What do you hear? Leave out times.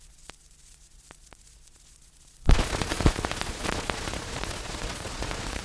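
Surface noise of an old newsreel optical soundtrack: a steady hiss with a low hum, and no distinct event sounds.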